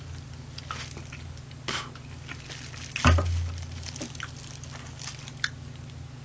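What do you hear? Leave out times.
Close-up chewing and soft crunching of fried chicken, with scattered small mouth clicks over a steady low hum.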